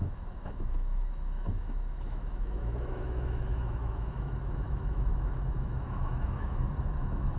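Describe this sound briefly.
Car cabin noise while driving slowly: a steady low rumble of engine and road heard from inside the car.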